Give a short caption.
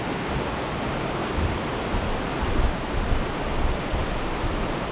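Rushing water of a mountain stream and waterfall, a steady hiss that shifts in level and tone a few times.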